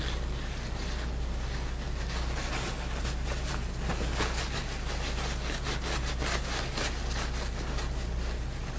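Paper towel rustling and crinkling faintly as it is rubbed over a metal bezel pendant and crumpled in the hands, with crackles bunched in the middle. A steady low hum runs underneath.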